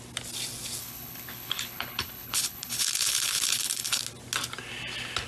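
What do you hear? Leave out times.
Soldering iron melting solder onto a fluxed seam of leaded glass panels.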